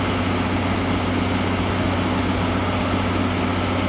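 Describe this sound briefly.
DE10 diesel locomotive's V12 diesel engine idling steadily with a low, even drone.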